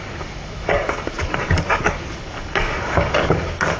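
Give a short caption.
Hand handling the clear plastic bit box inside a hard plastic drill carrying case.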